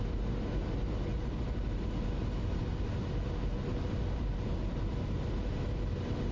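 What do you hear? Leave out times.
Airliner cabin noise on final approach: the steady, loud rumble of the engines and rushing air, with a steady hum running through it.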